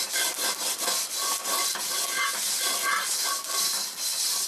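Coarse salt and a paper napkin, held in metal tongs, scraped around the inside of a carbon steel wok in irregular gritty strokes. The salt works as a scrubber, lifting burnt-on fried rice off the wok's surface.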